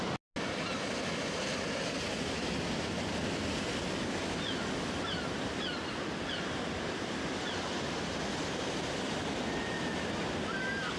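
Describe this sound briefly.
Sea surf breaking and washing over a boulder shore, a steady rush.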